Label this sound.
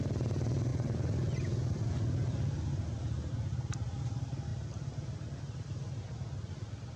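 engine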